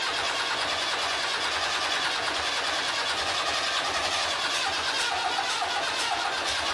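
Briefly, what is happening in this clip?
David Brown 996 tractor's diesel engine running on its first start after new piston rings were fitted, puffing through the upright exhaust stack.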